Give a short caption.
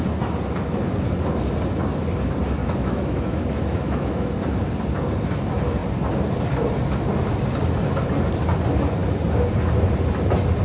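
Subway escalator running.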